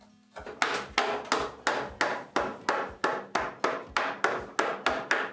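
Rapid, evenly paced blows of a hand striking tool on the oak desk frame: about three sharp knocks a second, starting just under half a second in.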